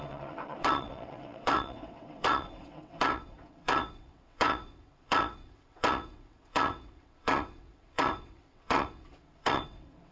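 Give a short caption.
Hand hammer striking red-hot 6 mm mild steel on an anvil, forging it out.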